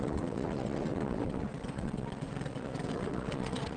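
Racing karts' small engines running as the karts circle a dirt oval track, a steady, loud mix with no single engine standing out.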